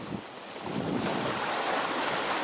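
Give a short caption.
Seawater surging and churning in a rock blowhole, with spray blasting up out of it.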